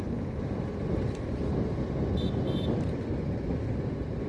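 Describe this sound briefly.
Motorcycle ride noise.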